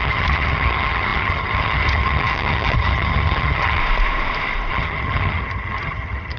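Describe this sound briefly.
Downhill mountain bike descending a dirt singletrack: tyres on dirt, rattles and knocks as the bike hits bumps, and wind rumble on the bike-mounted camera's microphone.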